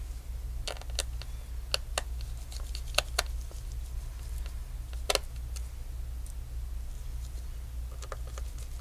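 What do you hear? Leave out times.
Scattered small clicks and taps of a screwdriver and gloved fingers handling parts inside an opened all-in-one PC.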